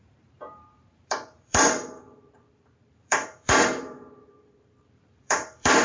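Claw hammer striking a punch against a Briggs and Stratton engine's aluminum cylinder head, peening the metal around a loose valve guide to tighten it. Three hard, ringing blows about two seconds apart, each just after a lighter tap.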